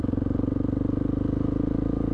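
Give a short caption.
Motorcycle engine running steadily under way on a dirt road, heard from the rider's own bike.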